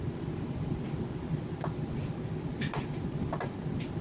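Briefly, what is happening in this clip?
HP laptop keyboard keys clicking under the fingers in slow, irregular typing: single keystrokes and small clusters of two or three.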